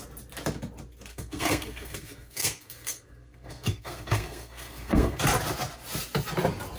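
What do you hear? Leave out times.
Cardboard shipping box being opened and its packing handled: irregular knocks, scrapes and rustles of cardboard.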